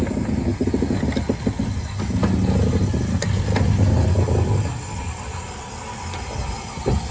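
A train running past: a heavy low rumble with rapid knocking, loudest about halfway through, easing off, then building again near the end.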